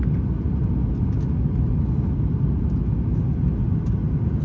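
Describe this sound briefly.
Steady, even low rumble of airflow and engines heard inside the cabin of a Boeing 737 MAX 9 airliner.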